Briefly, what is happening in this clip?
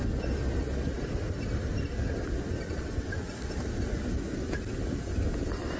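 Open 4x4 safari vehicle driving along a rough dirt track.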